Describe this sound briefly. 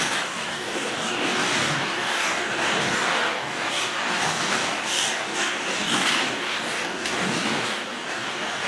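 Double-stacked intermodal container well cars of a long freight train rolling past at speed: a steady rumble of steel wheels on rail, with repeated clacks as the wheels run over the track.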